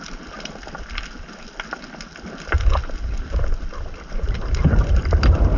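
Underwater ambience on a reef heard through the camera: faint scattered crackling clicks, then from about three seconds in a low rumbling water noise that grows louder near the end.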